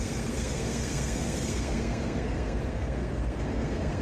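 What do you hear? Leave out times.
Steady city-street traffic noise: a low, even rumble from buses and other vehicles.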